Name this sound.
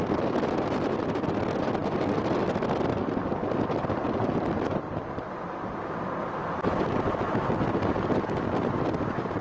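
vehicle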